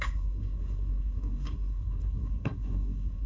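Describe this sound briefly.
Close-up mouth sounds of chewing soft chocolate Swiss roll cake: wet smacks and small clicks spread through.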